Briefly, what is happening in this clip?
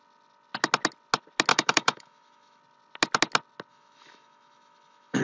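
Computer keyboard keystrokes in quick runs of several clicks each, as numbers are typed into a calculator, over a faint steady electrical hum.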